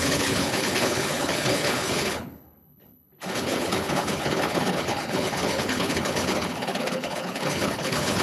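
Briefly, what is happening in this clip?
Cordless power tool grinding away the steel firewall around the brake booster opening to enlarge the hole.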